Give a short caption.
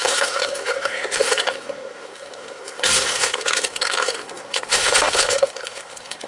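Cardboard shipping box being opened and its packaging handled.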